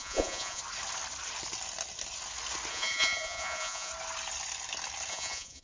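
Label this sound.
water tap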